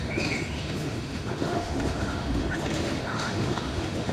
V.Pribenis, Platak, field recording
Field recording, soundscape. AKG mics via Sound Devices field mixer.
Croatia, June 2011